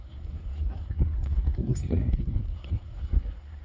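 Wind buffeting the microphone: a low, uneven rumble that swells about a second in.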